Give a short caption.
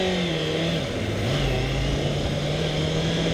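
Kawasaki ZXR400's carbureted inline-four engine accelerating hard.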